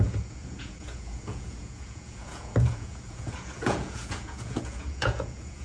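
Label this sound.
kitchen utensils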